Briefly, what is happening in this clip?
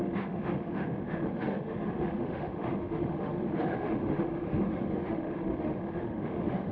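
Narrow-gauge steam train running past, its wheels clicking over the rail joints in a dense, steady clatter with a hiss of steam.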